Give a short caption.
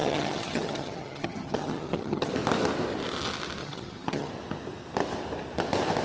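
Many fireworks going off at once across a town: frequent sharp bangs over a steady crackle, with no pause.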